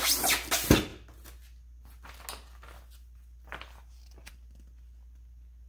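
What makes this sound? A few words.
styrofoam packaging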